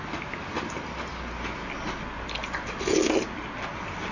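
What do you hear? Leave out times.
Close-miked eating.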